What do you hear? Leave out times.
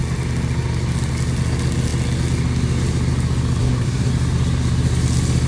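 Small engine of a DR EX675 walk-behind trimmer mower running steadily as it clears brush.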